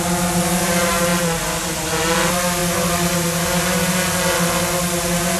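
DJI Phantom 4 Pro V2.0 quadcopter hovering, its four propellers making a steady buzz with a strong low hum, measuring about 76 dBA at the meter. The pitch dips briefly about one and a half seconds in, then comes back up.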